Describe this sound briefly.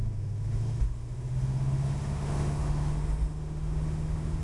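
A 1972 Plymouth Duster's 318 V8 engine running under way, heard from inside the cabin over low road rumble.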